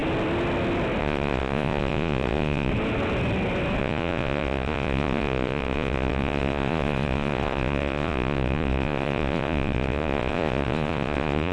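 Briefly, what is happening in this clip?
LKTR 120 FPV racing quadcopter's motors whining, their pitch rising and falling with throttle, under a loud constant hiss and a steady high tone.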